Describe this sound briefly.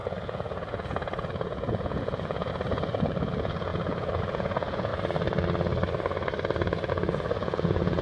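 Helicopter in flight.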